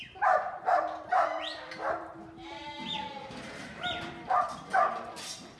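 Sheep bleating in the yards, their calls overlapping, with a working dog giving a string of short, sharp barks among them.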